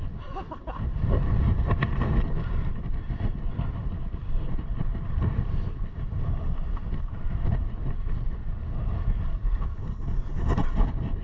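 Wind buffeting a body-worn camera microphone during a run down a groomed slope, a steady low rumble, mixed with the scraping hiss of short snowblades sliding over snow. A couple of brief scrapes stand out, about two seconds in and near the end.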